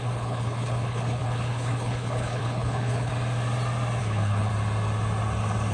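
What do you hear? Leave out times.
Heavy diesel engine of earthmoving machinery running steadily.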